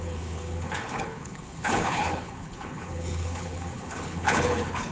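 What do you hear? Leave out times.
Hydraulic excavator working, its engine and hydraulic pump whining as they rise and fall under load.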